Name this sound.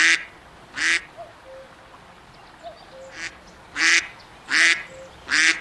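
duck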